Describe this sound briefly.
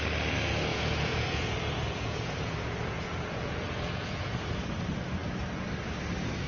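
Steady road traffic noise.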